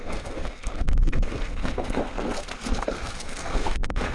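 Water sloshing and trickling around a fishing kayak, with a few low thumps about half a second in and near the end.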